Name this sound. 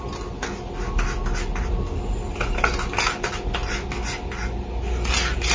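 stir stick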